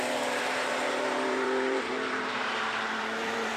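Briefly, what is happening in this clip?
Track cars driving hard past on a racing circuit, one after another.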